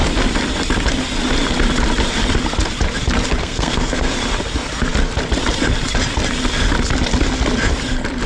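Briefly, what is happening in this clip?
Mountain bike rolling fast down a dirt trail: constant rushing tyre and trail noise, with the bike rattling and knocking over rough ground throughout.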